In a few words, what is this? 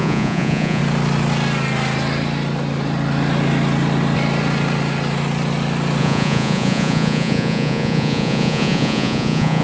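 lawn tractor engine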